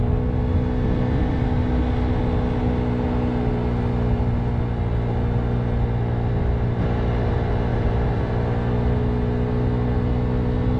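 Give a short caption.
Motor scooter running at a steady cruise, its engine note even for most of the ride.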